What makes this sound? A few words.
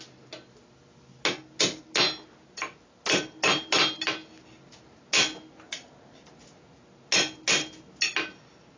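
hammer on anvil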